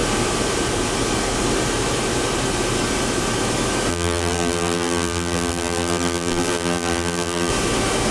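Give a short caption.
Nakamura-Tome WTS-150 CNC turning center running under power: a steady hum and hiss with a few faint steady tones through it.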